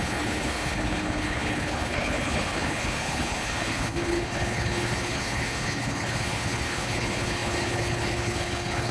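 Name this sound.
mobile crane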